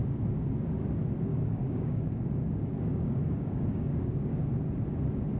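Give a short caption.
Steady in-flight cabin noise of a Boeing 787-9 airliner, the low roar of jet engines and airflow heard from a window seat over the wing.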